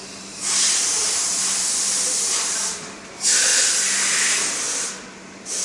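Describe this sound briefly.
Plastic injection molding machine working with the mold clamped shut.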